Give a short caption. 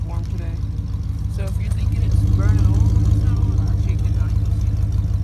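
Dodge Durango R/T's 5.9-litre V8 cranked and started.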